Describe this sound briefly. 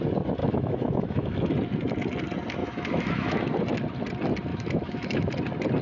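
Street traffic heard from a moving cycle rickshaw: a motorcycle running alongside and a CNG auto-rickshaw's small engine passing close, over a steady low road and wind rumble.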